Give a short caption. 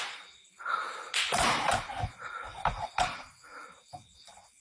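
A few sharp thumps and knocks.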